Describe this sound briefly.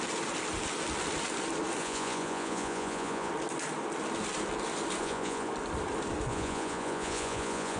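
Packaging being handled over a steady hiss: a few soft knocks and rustles as styrofoam end caps are pulled off a UPS inverter and its plastic bag is handled.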